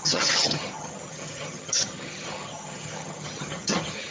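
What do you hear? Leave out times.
A fork clinking and scraping against a stainless steel mixing bowl as biscuit-mix dough is stirred.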